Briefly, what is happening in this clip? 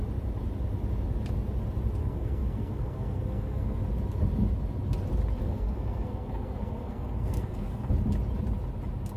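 Steady engine and road drone inside a moving vehicle's cab.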